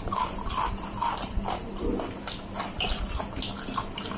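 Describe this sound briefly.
Eating sounds: fingers mixing rice and curry on metal plates, with chewing and lip smacks as short irregular clicks. A steady high-pitched tone runs underneath.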